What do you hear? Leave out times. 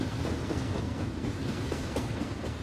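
Freight train rolling past close by.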